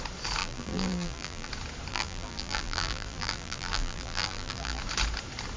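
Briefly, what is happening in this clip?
A plastic 3x3 Rubik's cube being turned by hand.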